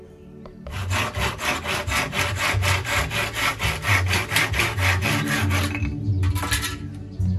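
Hand saw cutting through a bamboo pole in quick back-and-forth strokes, about five a second. The sawing starts about half a second in and stops about five and a half seconds in, with a brief few strokes more near the end.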